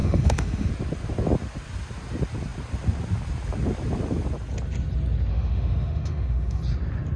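Wind rumbling on the microphone, with a couple of sharp clicks about half a second in.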